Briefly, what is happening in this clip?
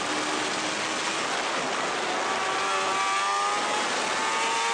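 BMW S1000RR inline-four engine heard onboard at track speed, over a steady rush of wind on the microphone. Its pitch falls in three long sweeps as the bike slows for corners and climbs again between them.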